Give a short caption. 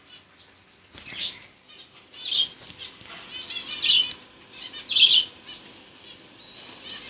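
Small birds chirping in short, irregular high bursts.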